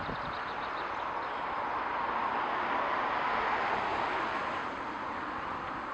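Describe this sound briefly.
Road traffic: the steady rush of car tyres and engines on the road.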